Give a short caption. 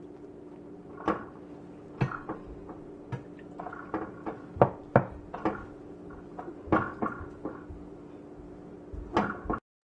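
Hand mixing wheat flour and water into dough in a glass bowl: irregular taps and knocks of fingers and knuckles against the glass, over a faint steady hum.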